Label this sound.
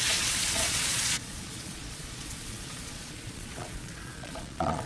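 frying pan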